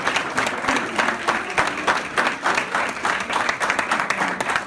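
A small crowd of guests applauding, with individual hand claps standing out in a dense, irregular patter.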